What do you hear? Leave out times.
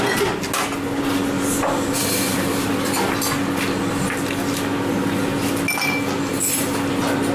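Glassware and steel bar tools clinking and knocking as a cocktail is finished: ice cubes dropped into a rocks glass with tongs and a stainless shaker tin set down, several of the knocks briefly ringing. A steady low hum runs underneath.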